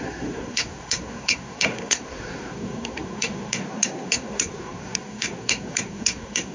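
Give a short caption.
Flint-and-steel strikes: a small hand-made fire steel struck against a piece of chert holding char cloth, to throw sparks for lighting a fire.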